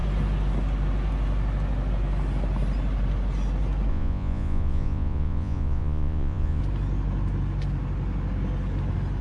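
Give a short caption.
Diesel engine of a Hoa Mai log truck loaded with acacia logs running steadily as the truck crawls through deep mud on a hill track, with a few faint clicks over it.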